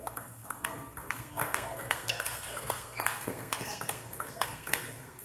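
Table tennis balls clicking off paddles and tables: irregular, sharp ticks from the surrounding tables, with the loudest hit near the end as play resumes on the near table.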